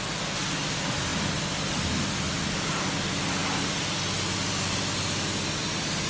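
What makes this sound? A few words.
pressure washer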